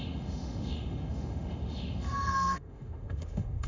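Wind buffeting the microphone, with birds calling in short repeated falling chirps and one longer, harsher pitched call a little over halfway through. The sound then cuts abruptly to the quieter hum of a car interior with a few faint clicks.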